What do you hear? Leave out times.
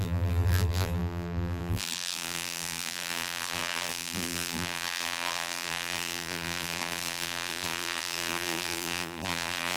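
Kitchen tap running into a stainless-steel sink while small green onions are rinsed and rubbed by hand under the stream, with splashing and dripping.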